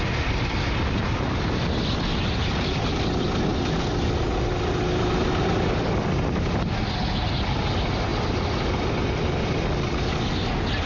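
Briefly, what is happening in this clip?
Sodi gasoline go-kart's small petrol engine running hard through a lap, its buzzing note rising and falling several times as the driver comes off and back on the throttle through the corners.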